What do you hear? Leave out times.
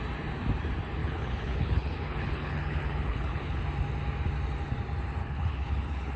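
Distant airliner engines running on the airport apron.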